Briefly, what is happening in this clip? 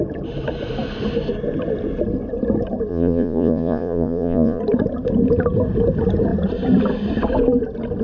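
Scuba diver's breathing heard underwater: a steady, low bubbling rumble of exhaled air escaping from a regulator, broken by three hissing inhalations through the regulator.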